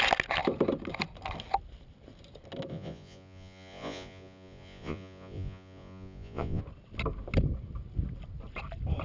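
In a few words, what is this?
fish splashing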